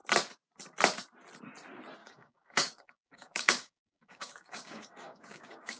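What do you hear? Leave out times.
Cardboard packing being crushed and torn by hand.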